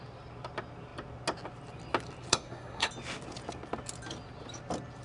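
Irregular small clicks and ticks of a screw and plastic door trim being handled by hand as the last screw is taken out of the door-pull trim. There are about a dozen light clicks, the sharpest about halfway through.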